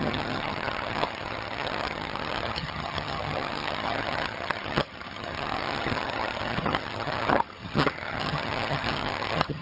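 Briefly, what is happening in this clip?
Small rocky brook running, a steady rush of water.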